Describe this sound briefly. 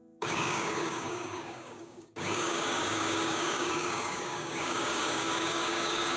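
Vidiem ADC mixer grinder motor run on its reverse setting, spinning the chopper-jar blade through sliced cabbage.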